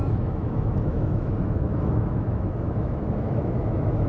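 Steady low rumble of road and engine noise heard inside the cabin of a car driving along a highway.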